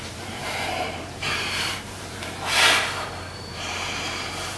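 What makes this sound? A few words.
breathing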